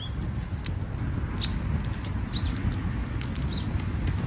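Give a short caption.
Wood fire crackling, sparse sharp pops and ticks over a low rumble.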